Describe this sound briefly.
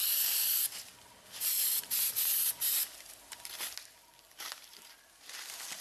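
Aerosol wound spray hissing as it is sprayed onto an elephant's wounds.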